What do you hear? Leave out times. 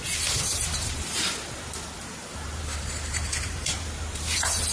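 Whittling knife slicing and shaving eastern white pine: short, sharp cuts and scrapes at an irregular pace, some louder than others, over a faint steady low hum.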